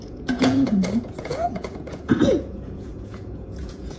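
Short wordless vocal sounds from a girl, a few brief pitch glides, mixed with sharp clicks and knocks from a vacuum flask being handled and set aside. These come in the first two and a half seconds, followed by a quieter stretch.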